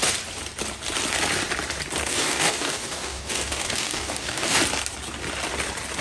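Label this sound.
newspaper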